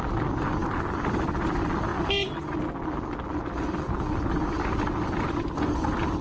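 Dualtron Thunder 2 electric scooter riding along at speed: wind rushing over the microphone with a steady hum under it. A brief pitched toot comes about two and a half seconds in.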